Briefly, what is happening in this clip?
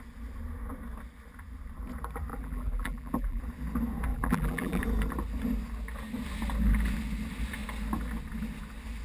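Water rushing and spraying along the hull of a J80 keelboat sailing fast, with a steady heavy low rumble of wind on the microphone and many short splashes throughout.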